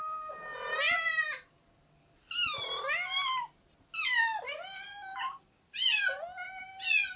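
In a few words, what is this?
cat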